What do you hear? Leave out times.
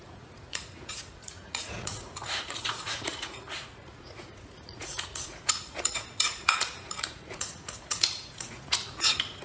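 Close-up eating sounds: chewing a mouthful of soft braised eggplant.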